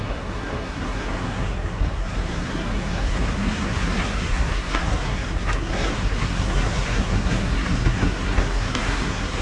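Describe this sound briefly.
Steady wash of sea water against breakwater rocks, with wind rumbling on the microphone.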